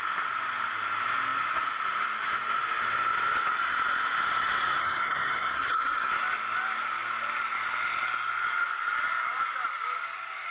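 Two diesel semi-trucks drag racing side by side at full throttle, their engines growing louder as they approach, loudest as they pass close by about midway, then easing as they pull away.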